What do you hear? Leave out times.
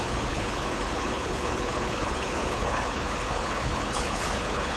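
Diesel engine of an Isuzu Traga pickup running at a crawl as the truck creeps forward.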